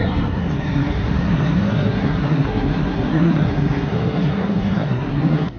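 Steady low running noise inside a moving commuter train carriage. It cuts off suddenly shortly before the end.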